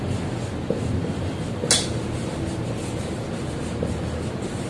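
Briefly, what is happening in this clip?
Marker pen writing on a whiteboard: faint, quick strokes in a steady run.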